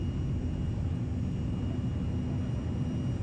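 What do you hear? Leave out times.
Embraer ERJ-135's rear-mounted Rolls-Royce AE 3007 turbofan heard from the cabin seat beside it, spooling up to takeoff thrust.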